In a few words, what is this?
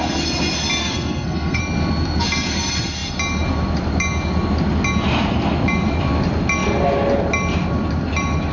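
train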